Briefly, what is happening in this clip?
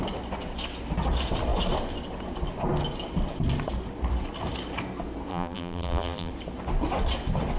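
Irregular soft scuffing and pattering of sneakered feet and a baby raccoon's paws on a carpet as the raccoon scrambles after the feet.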